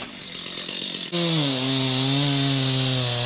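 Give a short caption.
Stihl chainsaw running under load in a cut.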